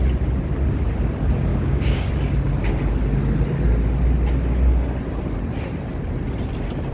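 City street traffic: the low engine rumble of vehicles going by, which drops away about four and a half seconds in, with a few brief clicks.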